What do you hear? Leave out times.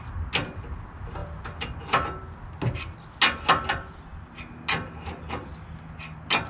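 Irregular metallic clicks and clanks of hand wrenches working nuts on bolts in a steel sawmill base frame.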